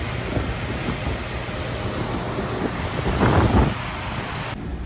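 Wind buffeting the microphone over the rush of sea water in the ferry's wake, with a stronger gust about three and a half seconds in. Near the end it cuts off abruptly to quieter, duller sound.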